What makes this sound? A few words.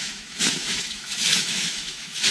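crunching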